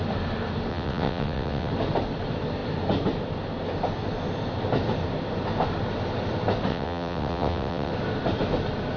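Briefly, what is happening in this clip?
KiHa 40 diesel railcar running at speed, heard from inside the car: a steady low engine drone under the clicks of the wheels passing over rail joints.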